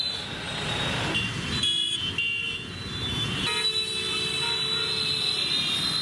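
City road traffic: vehicles passing with horns honking.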